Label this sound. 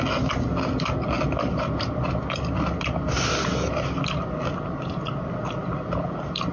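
chewing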